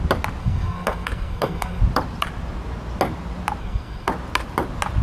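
Table tennis rally: the ball clicking off the table and the paddles in quick succession, often in close pairs of bounce and hit, about three clicks a second.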